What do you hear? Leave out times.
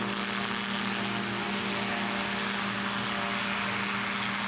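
Gyrocopter engine and propeller running steadily.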